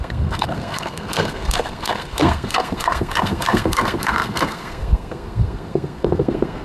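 Irregular sharp knocks and taps on a kayak, about two or three a second, thinning out about five seconds in, with a quick flurry of taps near the end.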